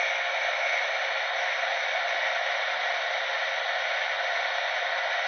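Steady hiss of radio static from a Fisher-Price toy walkie-talkie's small speaker, receiving on a CB channel with no one transmitting.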